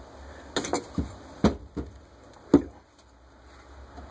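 Several sharp knocks and clicks of a Rochester Quadrajet carburetor's metal body and a hand tool being handled and turned over. They start about a second in, with the loudest a little before three seconds.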